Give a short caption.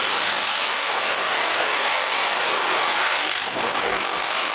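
Light helicopter running loudly, its engine and rotor making a dense, steady noise.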